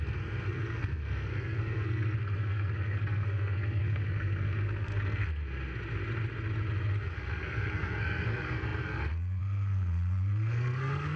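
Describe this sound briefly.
Motorcycle engine running at a steady cruise, with wind and road noise.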